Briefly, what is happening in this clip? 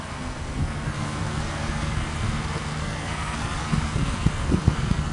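Small electric motor of a 9.6-volt Tornado RC toy boat whining as the boat runs on the water.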